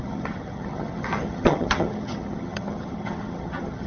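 Scattered light clicks and taps, the loudest about one and a half seconds in, as a man gets up off a couch and a dog shifts about on the cushions, over a steady low hum.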